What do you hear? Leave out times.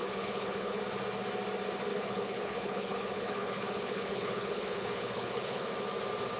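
EMD GP38 diesel-electric locomotives, with two-stroke V16 engines, working hard at a slow crawl as they pull a freight train up a steep grade. The engine sound stays steady and even, with no change in pitch.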